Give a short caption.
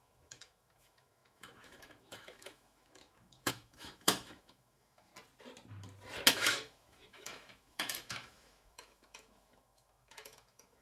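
Plastic K'nex rods and connectors being snapped together and set down on a wooden tabletop.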